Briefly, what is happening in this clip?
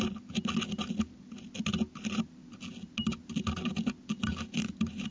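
A metal dental hook scratching and picking at the metal grille of a Blue Yeti microphone, heard close up through that same microphone: a fast, irregular run of sharp clicks and scrapes with a few short pauses, as crushed meringue is worked out of the mesh.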